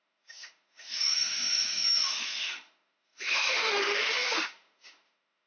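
Cordless drill running in two bursts, about two and one and a half seconds long, as its bit goes down into a wooden board. In the second burst the pitch dips and comes back up as the bit bites. A brief blip comes just before the first burst and just after the second.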